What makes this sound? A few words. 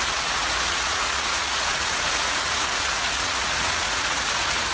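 rain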